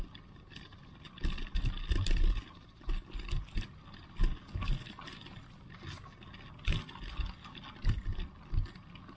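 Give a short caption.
Street ambience picked up by an action camera, with a steady background hum broken by many irregular low thumps, knocks and rattles.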